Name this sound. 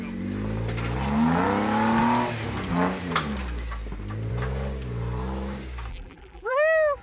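jeep engine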